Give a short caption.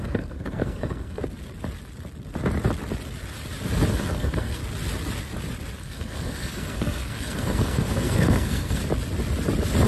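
Strong wind gusting against a Cloud Peak 2 tent, its fabric buffeting and flapping, with wind rumble on the microphone.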